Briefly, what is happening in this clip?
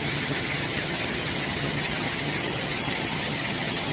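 Cascading waterfall rushing steadily down a series of rock steps, a dense even roar of falling water.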